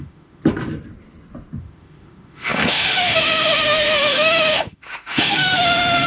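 A die grinder with an abrasive pad starts about two and a half seconds in and runs steadily against a racing outboard propeller blade, smoothing and blending its face. It cuts out for half a second about four and a half seconds in and starts again. Before it starts there are a few light knocks and handling sounds.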